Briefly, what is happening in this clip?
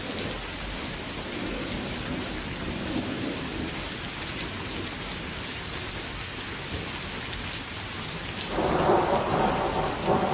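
Steady heavy rain with thunder.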